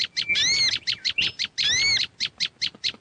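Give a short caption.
Bird-lure recording of agitated small-songbird calls, prenjak lumut mixed with mangrove whistler and olive-backed sunbird.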